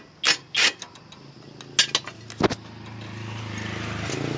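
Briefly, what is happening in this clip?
Metal tools clinking and knocking against motorbike parts.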